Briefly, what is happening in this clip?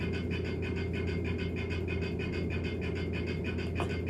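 A steady low hum with a fine, rapid flutter, unchanging throughout.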